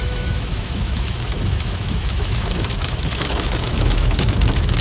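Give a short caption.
Heavy rain pattering on a car's roof and windshield, heard from inside the cabin of a Ford EcoSport 4WD, over the low rumble of the vehicle driving on a rough, waterlogged dirt road.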